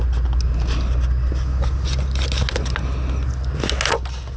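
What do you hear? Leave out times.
Close handling sounds of monofilament fishing line being cut and tied to a plastic bottle: scattered small clicks and scrapes.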